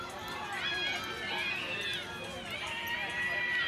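Several high-pitched voices cheering and calling out together at a softball game, swelling up just under a second in and carrying on, over a faint steady hum.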